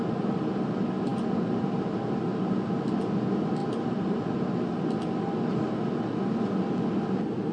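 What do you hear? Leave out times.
Steady fan-like hum and hiss of room noise, with several faint mouse clicks spread through it.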